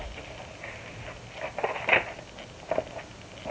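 Pages of a paperback picture book being handled and turned: faint paper rustles and light taps, loudest about two seconds in.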